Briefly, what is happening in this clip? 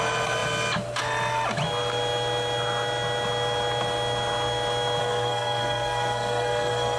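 Canon Selphy CP1200 dye-sublimation photo printer running a print. It gives a steady motor whine as it draws the photo paper back in and feeds it out again between colour passes.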